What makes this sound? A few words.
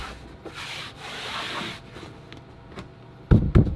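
nail gun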